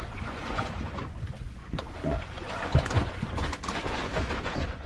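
Wind and sea noise around a small fishing boat, with one sharp thump about three seconds in.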